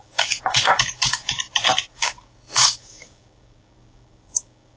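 Typing on a computer keyboard: a quick, uneven run of about a dozen key presses, then one louder click about half a second later.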